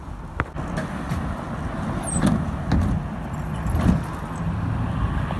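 A vehicle engine running with a steady low rumble, with a sharp click about half a second in.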